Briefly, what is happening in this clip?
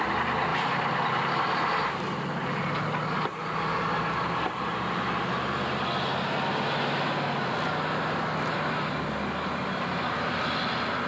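Mack fire engine on the move, its engine and road noise running steadily.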